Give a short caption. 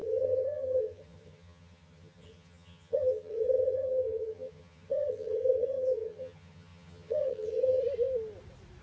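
Ringneck dove cooing.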